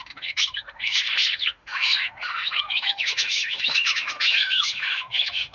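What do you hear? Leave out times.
Many birds chattering at once: a dense, unbroken stream of chirps and squawks, with a few brief low rumbles mixed in.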